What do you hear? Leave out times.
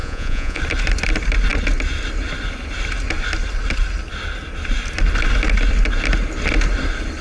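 Mountain bike clattering and rattling over a bumpy gravel trail at speed, with tyre crunch and a steady wind rumble on the microphone.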